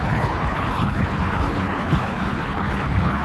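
Steady outdoor background noise, a low even rumble with no distinct event standing out.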